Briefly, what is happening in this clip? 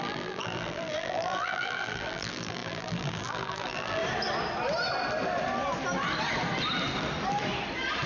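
The echoing sound of an indoor youth football match in a large sports hall: a ball being kicked and bouncing on the wooden floor, with children's and spectators' voices and shouts throughout.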